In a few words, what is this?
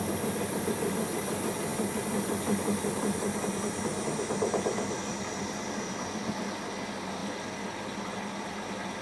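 washing machine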